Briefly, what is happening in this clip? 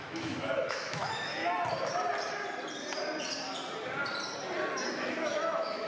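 Live basketball game sound in a gymnasium: a basketball bouncing on the hardwood court as players dribble, under steady crowd and player voices echoing in the hall.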